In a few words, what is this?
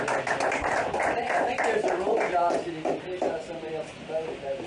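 applause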